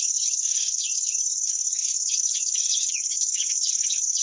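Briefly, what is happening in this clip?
High-pitched insect trilling.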